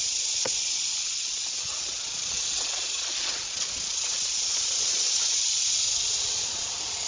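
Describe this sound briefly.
Steady high-pitched drone of insects in summer grass.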